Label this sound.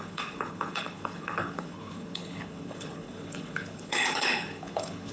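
wooden spoon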